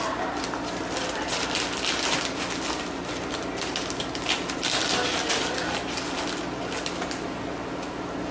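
Plastic measuring spoon scooping brown sugar and tipping it into a glass bowl: scattered light clicks and rustles, with a sharper tap and a short ring near the end.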